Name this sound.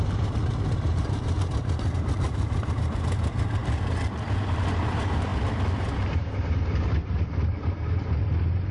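tank engine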